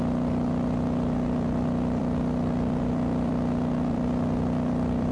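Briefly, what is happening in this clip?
Triumph Scrambler 1200 XC's 1200 cc parallel-twin engine and exhaust running at a steady cruise, heard from the rider's seat.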